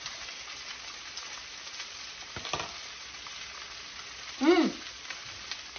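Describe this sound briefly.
Chopped chicken sisig sizzling steadily in a frying pan, stirred with a wooden spatula.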